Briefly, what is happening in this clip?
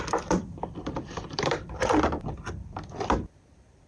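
Toy packaging being handled and opened: irregular scratching, rubbing and tearing of cardboard and plastic, with small clicks.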